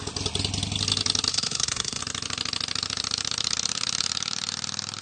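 Harley-Davidson Sportster 883's V-twin engine pulling away close by, its firing pulses fading steadily as the motorcycle rides off down the street.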